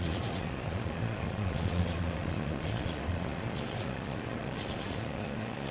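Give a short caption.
Crickets chirping steadily.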